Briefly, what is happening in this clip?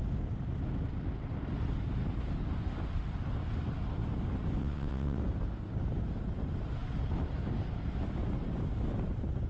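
Heavy wind buffeting on the microphone of a moving motorcycle, with the Bajaj Avenger 220's single-cylinder engine running underneath.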